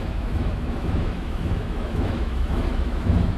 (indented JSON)
{
  "title": "erkrath, kleine trommelgruppe, taxifahrer karneval - erkrath, kreuz strasse, karneval",
  "date": "2008-04-18 13:39:00",
  "description": "kleine trommelgruppe, taxifahrer karneval\nproject: :resonanzen - neanderland soundmap nrw: social ambiences/ listen to the people - in & outdoor nearfield recordings",
  "latitude": "51.22",
  "longitude": "6.91",
  "altitude": "57",
  "timezone": "Europe/Berlin"
}